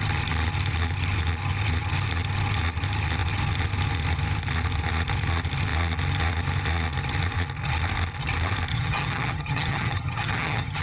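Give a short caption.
Engine of a V-drive flat-bottom K racing boat running hard at speed, over rushing wind and water spray.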